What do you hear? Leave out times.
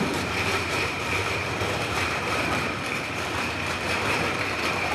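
US-100A automatic bottle unscrambler running: a steady machine noise with plastic bottles clattering and rattling through its elevator, sorting bowl and conveyor, with a steady high-pitched whine throughout.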